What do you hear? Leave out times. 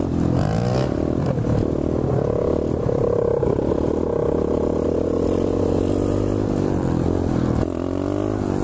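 2015 SSR 125cc pit bike's single-cylinder four-stroke engine running hard through a wheelie, its revs rising and falling as the throttle is worked.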